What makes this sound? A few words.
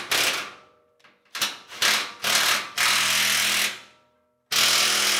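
drill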